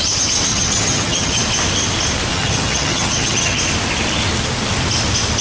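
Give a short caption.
Light, gentle rain pattering steadily on woodland trees. Small birds chirp and give short high trills on and off over it, several times.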